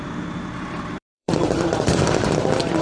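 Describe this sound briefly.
Wheeled armoured vehicle's engine running, with a few sharp shots.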